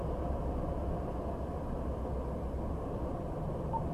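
Steady low rumble of engine and road noise from a vehicle cruising on a highway, picked up inside the cabin by a dashcam microphone.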